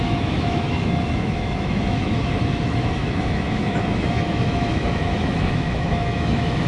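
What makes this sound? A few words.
freight train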